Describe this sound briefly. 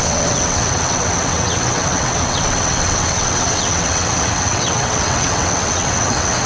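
Insect chorus: a steady high-pitched trill that sinks slightly in pitch, with scattered short chirps. Beneath it is a soft, even hiss of light rain and a low rumble of wind.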